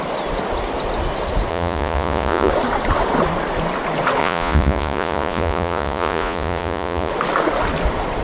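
Shallow creek water flowing and gurgling steadily over mud and stones, with a few small splashes and clicks.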